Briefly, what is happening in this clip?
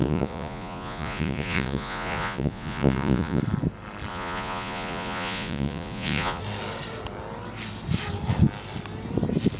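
Protos radio-controlled helicopter flying 3D aerobatics, its rotor and motor whine rising and falling in pitch with each manoeuvre.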